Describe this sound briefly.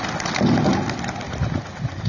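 A flock of young racing pigeons taking off from their loft and flying round: a clatter of many wings flapping, coming in several long bursts with short lulls.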